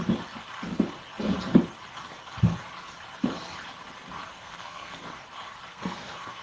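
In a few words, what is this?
cardboard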